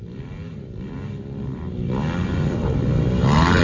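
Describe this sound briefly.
Several small pit bike engines racing past, revving hard and shifting so the pitch climbs and falls again and again.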